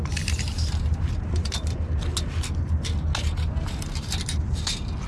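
A steel tape measure being pulled out and laid along a bass on brick paving: scattered sharp clicks and scrapes over a steady low rumble.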